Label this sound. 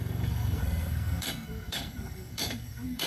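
hair clippers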